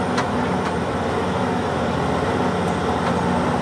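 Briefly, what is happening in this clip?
Clark Michigan 475B wheel loader's big diesel engine working under load, its pitch rising and falling repeatedly as the loader pushes its bucket into a gravel pile, with a high thin whine held above it.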